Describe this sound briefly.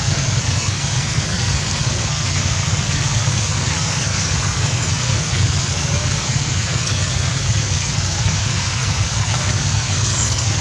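Steady outdoor background noise.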